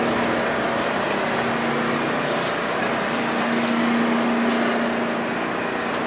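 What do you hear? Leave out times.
Steady, loud drone of the ferry's engines and machinery, heard from inside the ship's stairwell.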